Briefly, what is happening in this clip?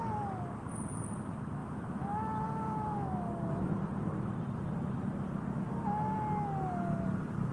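Cats caterwauling in a standoff.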